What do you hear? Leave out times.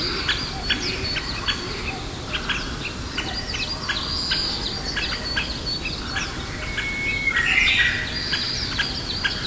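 Small forest songbirds singing.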